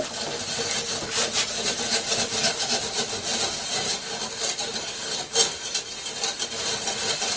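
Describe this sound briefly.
Lye poured into water in a glass measuring jug while a metal whisk stirs it, scraping and clinking against the glass.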